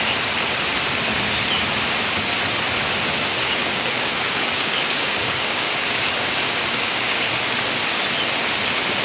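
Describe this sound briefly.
Steady rain falling on open water, an even hiss of countless drops hitting the surface.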